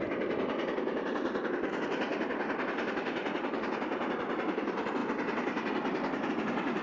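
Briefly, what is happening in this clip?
LMS Princess Royal class four-cylinder 4-6-2 steam locomotive 46203 Princess Margaret Rose working hard with a train, heard as a steady, even rush of exhaust and running noise.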